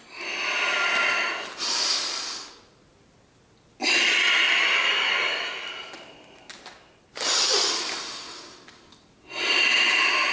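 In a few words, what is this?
breathing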